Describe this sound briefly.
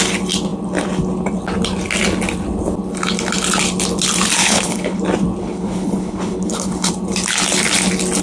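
Eating crisp iceberg lettuce wraps: leaves crinkling as they are folded, bites crunching and wet chewing in irregular bursts.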